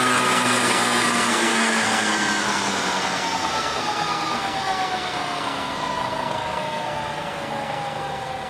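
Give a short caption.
Large radio-controlled scale OH-6 Little Bird helicopter running on the ground after landing.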